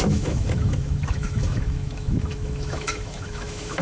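Wind buffeting the microphone and water slapping against the hull of a small dinghy moving through chop, with a louder gust in the first half-second. Under it runs a faint steady hum from the dinghy's electric outboard motor.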